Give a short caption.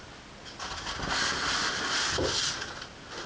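Metal antenna mounting brackets and hardware being handled, with irregular clinks, knocks and rattles of metal on metal.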